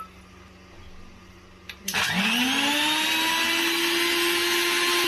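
Electric mixer grinder switching on about two seconds in, its motor whine rising quickly in pitch and then running steadily at full speed. It is grinding roasted cashews and onion with a little water into a paste.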